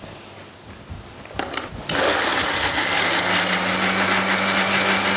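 Electric mixer grinder switched on about one and a half seconds in and running steadily, its small jar grinding garlic, kiwi, pepper and olive oil into a wet marinade paste.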